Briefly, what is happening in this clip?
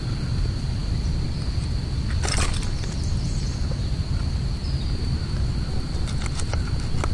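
Scattered clicks and knocks of fishing tackle being handled on a bass boat's deck.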